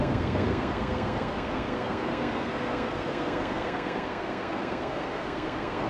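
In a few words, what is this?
river rapids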